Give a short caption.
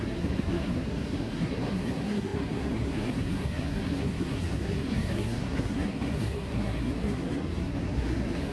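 Freight train cars (covered hoppers, tank cars and boxcars) rolling past close by in a steady loud rumble of steel wheels on rail.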